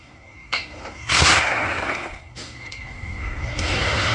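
Pneumatic impact wrench run in two short bursts, a loud one about one and a half seconds in and a steadier one near the end, undoing the 10 mm bolts of an automatic transmission's valve body.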